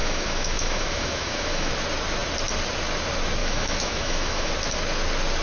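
Four faint computer mouse clicks, each a quick double tick of button press and release, spaced one to two seconds apart over near silence.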